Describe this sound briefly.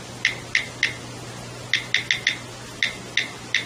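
Key clicks from an iOS on-screen keyboard as a phrase is typed: about two dozen short, sharp ticks at an uneven typing pace, some coming in quick runs.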